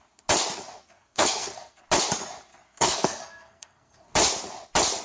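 Semi-automatic rifle firing six shots, just under one a second, with a longer pause before the last two. Each shot is a sharp crack that trails off in an echo.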